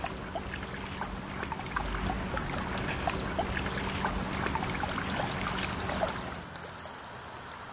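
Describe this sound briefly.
Paddles dipping and splashing in lake water as kayaks and canoes move along, with a faint low hum underneath.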